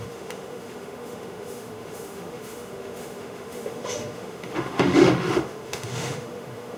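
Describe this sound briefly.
Light handling noises of a small brushless motor and an oscilloscope probe being moved about on a bench mat: a few soft knocks and rustles.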